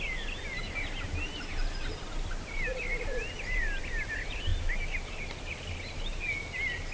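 Birds calling in a chorus of many short rising and falling chirps, over a steady low rumble.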